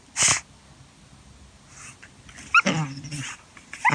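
Boxer-type dog vocalizing while it digs in sand: a short breathy burst about half a second in, then a whine that drops into a low grumble about three seconds in, and a short rising whine near the end.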